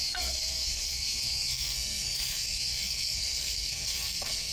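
Steady high-pitched chirring of insects, with two faint clicks, one just after the start and one near the end.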